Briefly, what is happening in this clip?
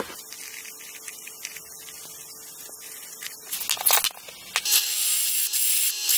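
Thin steel plates being handled on a workbench: scattered light metal clicks and taps, with short scraping and rubbing as the pieces are fitted together, marked and set down.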